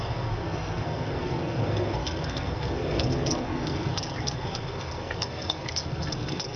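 A thin stream of water runs steadily from a faucet into a sink while a cat laps at it, with quick, irregular small clicks and splashes from the lapping.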